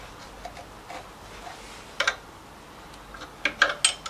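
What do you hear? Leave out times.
Spanner and metal engine parts clinking and tapping on the valve gear of a Lister LR1 diesel as the rocker-arm adjuster locknuts are worked: irregular sharp metallic clicks, some in quick clusters.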